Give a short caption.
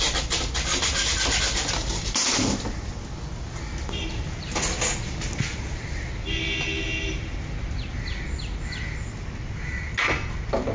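A hand-held hacksaw blade sawing through a 1-inch white plastic water pipe.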